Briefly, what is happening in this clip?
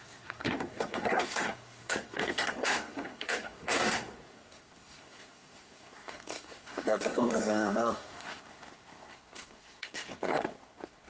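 Scattered clicks and knocks of car door handle hardware being handled and fitted into the door.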